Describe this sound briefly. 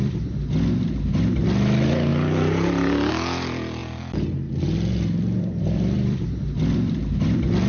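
Off-road 4x4 race vehicles' engines revving hard, the pitch climbing and dropping again and again as they power over dirt mounds.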